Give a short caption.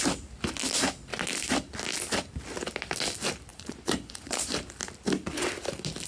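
Fluffy slime being squeezed, stretched and pressed by hand.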